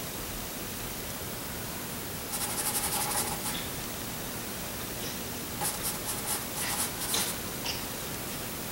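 Paintbrush scrubbing paint onto a canvas, in three bursts of quick scratchy strokes over a faint room hush.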